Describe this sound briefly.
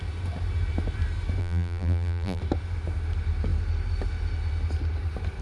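A freight train's diesel locomotives: a steady low rumble, with scattered sharp clanks and knocks over it.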